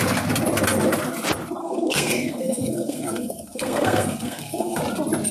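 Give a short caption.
A flock of domestic pigeons cooing continuously, many calls overlapping.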